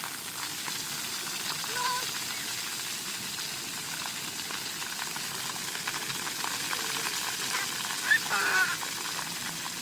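Splash-pad ground fountain jets spraying water onto wet concrete: a steady hiss.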